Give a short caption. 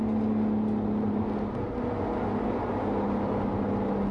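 Nissan 350Z's 3.5-litre V6 through an aftermarket high-flow cat, Y-pipe and cat-back exhaust, heard from inside the cabin at track speed. The engine note holds steady with brief lifts off the throttle.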